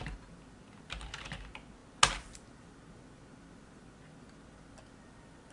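Typing on a computer keyboard: a few quick keystrokes, one sharper key click a little past one and a half seconds in, then a few faint taps.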